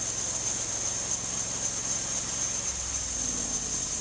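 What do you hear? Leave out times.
Bandsaw mill running steadily, its band blade sawing a shingle off a wooden block held in a clamped jig, with a high whine over the machine noise.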